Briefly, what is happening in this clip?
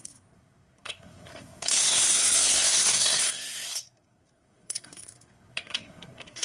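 Cordless impact wrench hammering the lug nuts off a car wheel, one nut at a time.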